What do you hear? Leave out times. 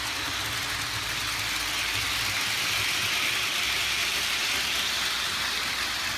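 Several HO scale model trains running at once.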